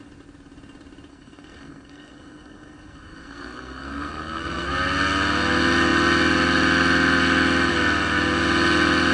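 Solo 210 single-cylinder two-stroke paramotor engine and propeller idling faintly, then opened up about three and a half seconds in, rising in pitch to a loud, steady full-throttle run. The throttle is cut back right at the end.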